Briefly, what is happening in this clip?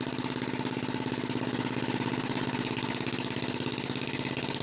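Engine of a mud boat tiller running steadily while it plows a flooded rice paddy.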